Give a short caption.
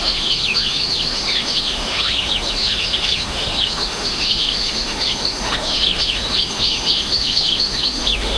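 Natural ambience.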